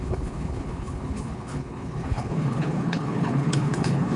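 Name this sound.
air fryer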